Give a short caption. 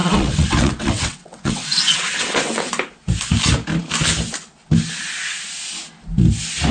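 Hands rubbing a wall sticker flat against the wall and handling its paper backing sheet as it is peeled away: repeated rubbing and rustling strokes with a few light knocks.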